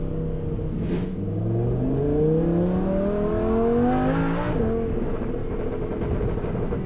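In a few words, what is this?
car engine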